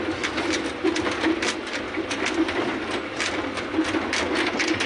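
Vehicle engine running under load with loose rattling and knocking as the vehicle jolts and sways over a rough, rutted dirt road.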